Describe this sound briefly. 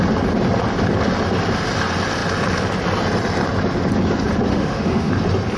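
Steady engine and road rumble of a moving vehicle, with wind rushing across the microphone and a few small knocks.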